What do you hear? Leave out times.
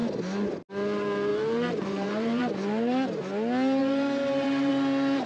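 Snowmobile engine being ridden hard, revving up and down over and over as the throttle is worked, with short steady stretches at high revs.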